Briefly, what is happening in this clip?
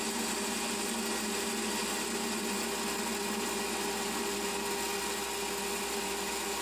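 Metal lathe running steadily at about 750 rpm, a constant hum.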